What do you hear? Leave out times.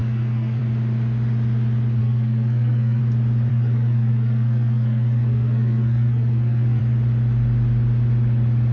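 Steady low mechanical hum with an even hiss over it, holding the same pitch and level throughout.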